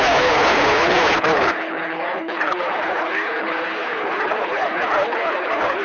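CB radio channel audio: garbled, unintelligible voices from stations keying over one another, with a steady tone underneath. About one and a half seconds in, the noisy full-range signal cuts out and a thinner, band-limited transmission takes over.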